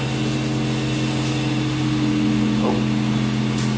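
Handheld corded electric massage device running with a steady, even hum while pressed against the body.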